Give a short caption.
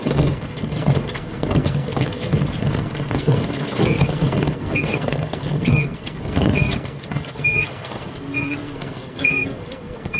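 Footsteps and handling knocks while walking on a gravel path, over a low rumble.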